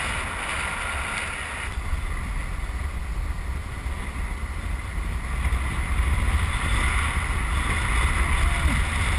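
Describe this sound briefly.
Airflow buffeting a GoPro's microphone during paraglider flight.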